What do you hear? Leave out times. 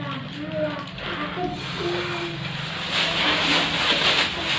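Breath blown into a thin plastic glove and plastic bags to inflate them.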